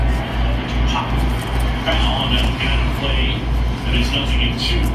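Baseball trading cards slid and flipped one by one in the hands, with faint scattered scrapes of card on card, over a low hum that throbs about four times a second.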